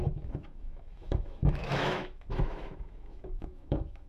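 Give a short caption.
Handling noises of crochet materials being set up: rustling with a few light knocks and thumps spread through.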